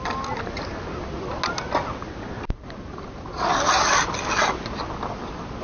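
Telescopic float-fishing rod being extended by hand: a couple of sharp clicks, then rasping scrapes as the rod sections slide out and lock, in two spells about three and a half and five and a half seconds in.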